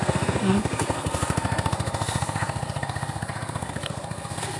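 A small engine running steadily nearby with a fast, even putter, and a brief higher-pitched blip under a second in.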